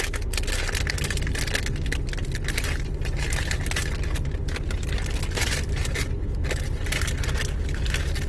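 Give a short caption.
Truck engine running with a steady low rumble, heard from inside the cab.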